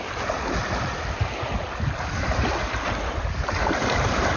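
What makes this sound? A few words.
waves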